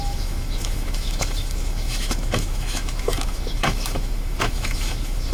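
Slow, irregular steps: light knocks every half second or so, with two sharper clicks about three and a half and four and a half seconds in.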